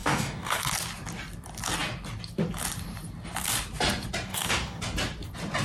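Close-up chewing of a mouthful of garlic bread: irregular soft crunches and wet mouth clicks.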